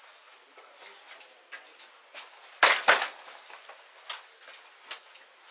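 Rustling and small clicks picked up by a police body-worn camera, with two loud, sharp knocks close together about two and a half seconds in.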